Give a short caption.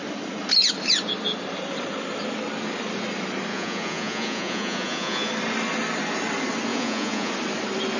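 Steady din of city traffic.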